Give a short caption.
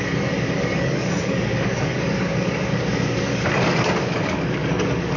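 JCB crawler excavator's diesel engine running steadily as the machine drives down off a flatbed truck.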